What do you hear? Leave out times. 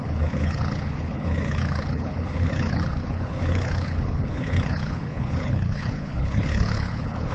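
Quad bike (ATV) engine running with a steady low note while the machine spins on ice.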